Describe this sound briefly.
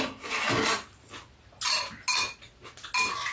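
Metal chopsticks and forks clinking against ceramic bowls, a steel pot and a metal tray during a meal of ramen, in scattered sharp ringing taps, with a few longer stretches of noisy slurping of noodles.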